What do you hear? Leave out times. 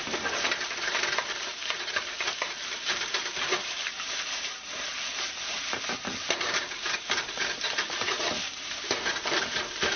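Egg fried rice sizzling in oil in a wok while a wooden spatula stirs and turns it. There is a steady frying hiss, with the rapid scraping strokes of the spatula running through it.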